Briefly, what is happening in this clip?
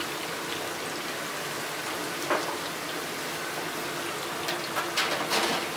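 Breaded pig's trotters deep-frying in a commercial fryer, the oil bubbling with a steady sizzle, broken by scattered clanks and clinks of metal kitchenware.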